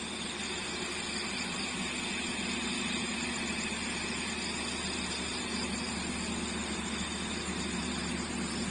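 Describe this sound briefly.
Diesel engine of a CC206 diesel-electric locomotive running steadily at low power while shunting a train set, growing gradually louder.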